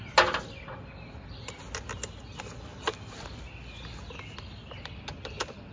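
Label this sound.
impact wrench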